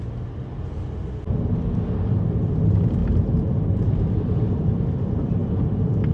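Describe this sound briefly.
Inside a moving car.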